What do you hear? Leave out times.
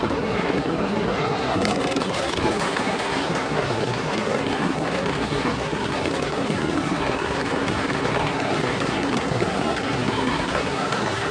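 Semi-truck diesel engine running, loud and steady, with wind noise on the microphone.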